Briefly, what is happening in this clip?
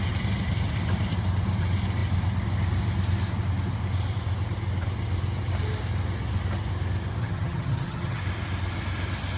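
Several diesel-electric freight locomotives running under load as they pull a train past, a loud, steady, deep engine rumble.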